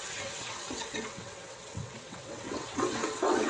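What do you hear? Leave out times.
Ginger-garlic paste and sliced onions sizzling in hot oil in a metal pot while being stirred with a metal slotted spoon.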